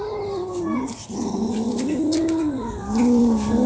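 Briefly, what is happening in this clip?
Kittens growling and yowling over a caught mouse, in long wavering calls that rise and fall one after another: the possessive growl of cats guarding prey.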